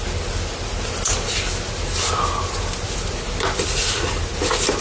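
Paper and card being handled: a sharp tap about a second in, then soft rustling and crinkling of a thin sheet of painted paper, with a few light taps near the end.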